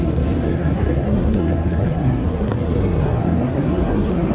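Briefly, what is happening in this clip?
Ocean surf washing on a beach.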